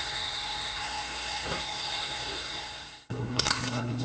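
Steady electric buzz of an ultrasonic machine, with several fixed high whining tones. About three seconds in it cuts off abruptly, giving way to a low hum and a few sharp clicks.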